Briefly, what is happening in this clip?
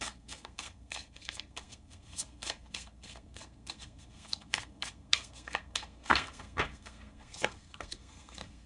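A tarot deck being shuffled by hand, cards passed from one hand to the other in a long run of quick flicks and snaps.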